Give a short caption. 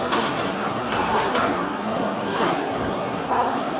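Steady rumble and rattle of a vehicle driving on a rough mountain road, with short high squeaks.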